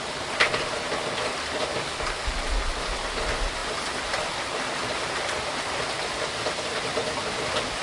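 Rain falling steadily, with scattered ticks of drops striking a surface and a brief low rumble about two seconds in.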